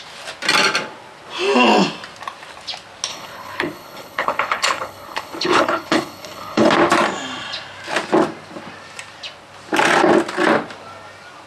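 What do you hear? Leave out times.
Irregular clicks, knocks and clatters of a pedestal electric fan being handled as it is taken apart for cleaning, with its wire guard and plastic parts rattling and its stand pole being worked.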